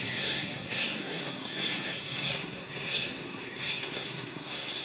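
Newborn long-tailed macaque crying: a string of high, wavering cries, about one or two a second, each rising and falling in pitch. A couple of sharp clicks come near the end.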